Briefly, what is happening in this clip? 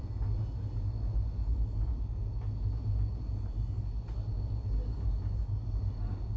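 Steady low rumble of a moving train heard from inside a passenger coach, with a few faint clicks here and there.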